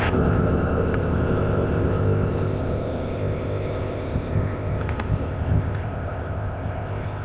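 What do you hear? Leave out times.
A locomotive-hauled train of Helsinki metro cars rolling past on the rails: a steady low rumble of wheels on track that slowly fades as the train moves away, with a few faint clicks.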